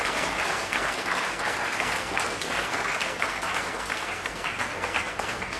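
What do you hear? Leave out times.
Steady low hum in a hall.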